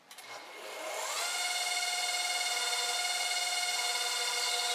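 Knee mill's spindle motor switched on, its whine rising in pitch over about a second and then running at a steady tone. Near the end there is a short rough scratch as the countersink bit chamfers an injector hole in the blower top plate.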